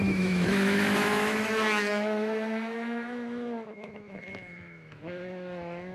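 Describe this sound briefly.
Rally car engine held at high revs through a tight hairpin and fading as it pulls away.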